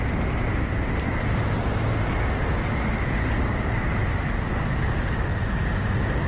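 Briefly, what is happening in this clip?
KTM Duke 390 single-cylinder motorcycle engine running at road speed under heavy wind rush on the camera microphone. The engine note holds fairly steady, drifting slowly up and down.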